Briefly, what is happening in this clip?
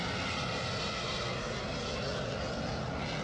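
Ship-launched missile's rocket motor running, a loud continuous rushing roar with slow sweeping, hollow shifts in its tone.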